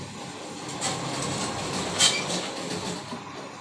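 Steady rumble of a passing vehicle, with one short sharp sound a little past two seconds in.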